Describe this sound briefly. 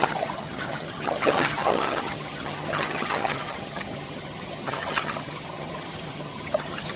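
Shallow forest stream running steadily.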